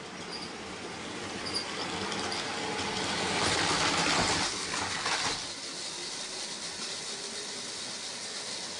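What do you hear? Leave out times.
Motorised Lego trains running on plastic Lego track: the motors whirring and the plastic wheels rolling over the track, with a few sharp clicks.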